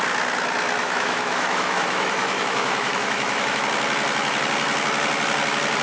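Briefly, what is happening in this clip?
Deutz BF6M1015 V6 diesel being spun by a run-in test stand's drive without firing: preliminary break-in of the engine.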